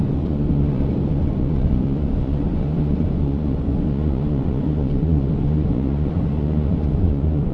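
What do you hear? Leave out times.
Steady cabin noise of a car driving on a snow-covered highway: tyre and road rumble with a steady low engine hum.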